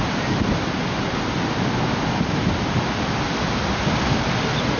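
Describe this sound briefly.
Storm waves breaking against a harbour pier wall in a gale, a continuous surf noise with strong wind gusting and buffeting the microphone in irregular bumps.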